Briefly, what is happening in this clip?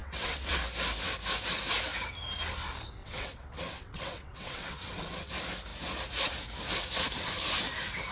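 Gloved hand rubbing damp fishing earth through a wire-mesh sieve: a continuous, uneven scraping of soil against the mesh.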